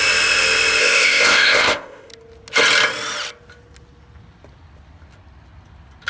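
Milwaukee M18 cordless impact driver drilling a self-tapping screw into the hoop's steel arm: a steady, loud motor whine for nearly three seconds, then a second short burst about two and a half seconds in.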